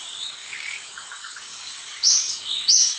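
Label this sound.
bird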